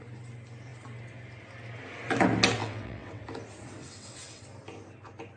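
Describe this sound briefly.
Grooming scissors being handled at a rubber-matted grooming table.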